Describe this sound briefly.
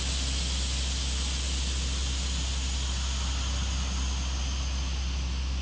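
Geothermal borehole drilling rig running: a steady low engine drone.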